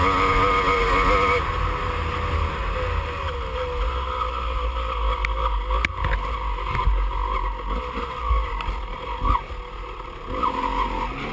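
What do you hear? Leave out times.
Dirt bike engine revving hard, its pitch climbing and dropping again and again as the rider accelerates and shifts through the gears in an off-road race, with wind rushing over the microphone.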